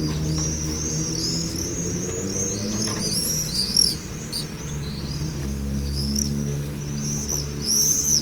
Halesworth market town; sounds of summer through the attic skylight - Swifts race and scream across the roof tops - real fun
It is a hot blue sunny Sunday 27 degC. People relax in the heat, taking it easy in their gardens. Traffic is light. I am in the attic in a creaky chair. The skylight is wide open, grateful for the small breeze, as gangs of young swifts rocket past, super fast, very close, screaming across the tiles, through gaps between houses and then high into the air, wind rushing though their wing feathers. Am envious, it looks and sounds fantastic fun. Later a goldfinch sings a little from the old TV aerial and distant pigeons coo.